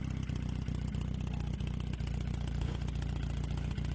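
1962 Austin-Healey Sprite Mk II's four-cylinder A-series engine, bored out to about 1340 cc with a mild fast-road camshaft, idling steadily just after starting, with a rapid, even firing beat. The exhaust exits straight up through the bonnet and has its quiet pipe fitted.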